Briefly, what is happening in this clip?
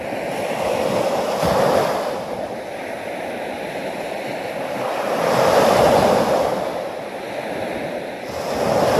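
Small ocean waves breaking and washing up over a sandy beach.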